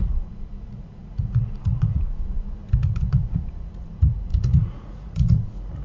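Typing on a computer keyboard: irregular key strikes, each a short click with a dull thump, as a new file name is typed in.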